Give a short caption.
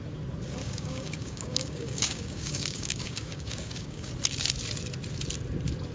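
Dry sticks being snapped and broken up by hand: crackling and rustling, with a few sharp snaps.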